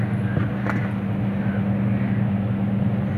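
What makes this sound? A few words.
bird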